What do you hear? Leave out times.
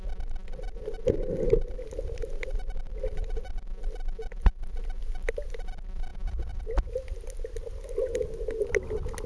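Underwater ambience on a snorkeler's camera: a steady low rumble of moving water with a wavering mid-pitched wash and scattered sharp clicks.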